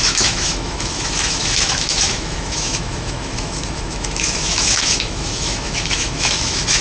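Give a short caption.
Ribbon rustling and crinkling as hands fold and pinch it into bow loops, in many short, irregular rustles.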